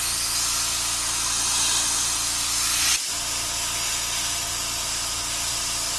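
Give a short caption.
Airbrush spraying paint, a steady hiss of compressed air over a steady low hum.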